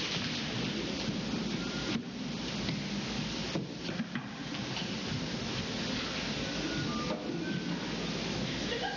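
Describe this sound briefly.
Audience applauding.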